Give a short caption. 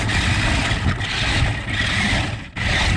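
Remote-control car running in bursts, its motor and gears whirring loudly.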